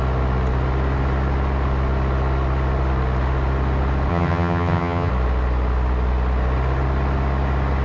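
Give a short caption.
Piper Cherokee's piston engine idling steadily while it warms up, heard from inside the cabin.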